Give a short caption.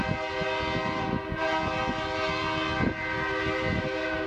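Union Pacific diesel locomotive's air horn sounding several notes at once in a long, nearly continuous blast with a few brief dips, as the train approaches.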